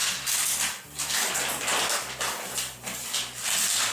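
Thick plastic wrapping on a rolled mattress crinkling and rustling as it is handled and cut with scissors, in repeated uneven swishes.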